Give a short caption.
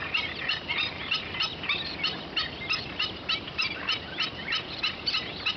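Little terns calling.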